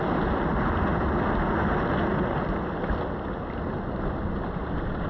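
Steady rushing noise with no tone or rhythm, like wind or moving water.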